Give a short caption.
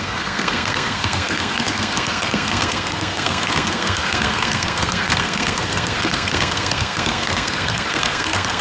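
HO-scale model E5 series Hayabusa shinkansen train running on KATO Unitrack across a model truss bridge.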